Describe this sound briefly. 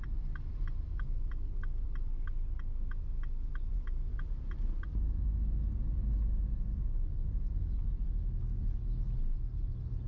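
Steady low rumble of a car's engine and road noise heard from inside the cabin while driving.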